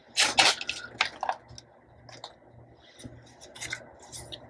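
Tarot cards being handled on a table: a few short, soft rustles and taps of card stock, with quiet gaps between them.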